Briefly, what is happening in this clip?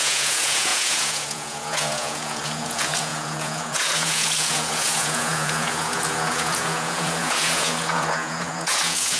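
Oil palm fronds being cut with an egrek, a long-poled harvesting sickle.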